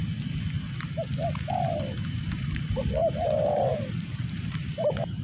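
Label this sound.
dove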